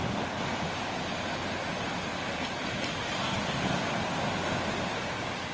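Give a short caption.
Small waves washing onto a sandy shore, the surf noise rising and falling as each wave comes in.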